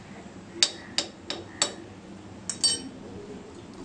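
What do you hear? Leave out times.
Stone roller of a shil-nora grinding stone clacking and scraping on the flat stone slab while grinding a spice paste: about a dozen short, sharp knocks, unevenly spaced.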